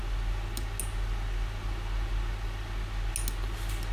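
Computer mouse button clicks: two clicks about a second in, then a quick double-click near the end, over a steady low electrical hum.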